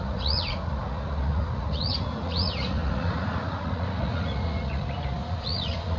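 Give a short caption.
A road vehicle passes by.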